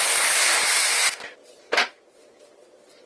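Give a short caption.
Zuvi Halo hair dryer blowing a steady rush of air.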